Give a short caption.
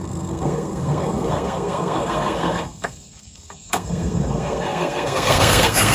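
A 1954 Chevrolet 3800 pickup's straight-six engine being started after sitting for years. A few faint clicks come first.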